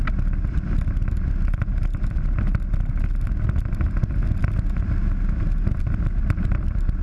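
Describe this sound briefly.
Polaris 900 side-by-side running steadily along a dirt road, its engine drone heard from a camera mounted on the hood, mixed with wind rush and rumble from the rough track.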